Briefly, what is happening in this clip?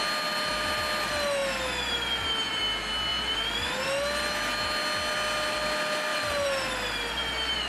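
Prettycare W200 cordless stick vacuum's motor running, a high whine over rushing air.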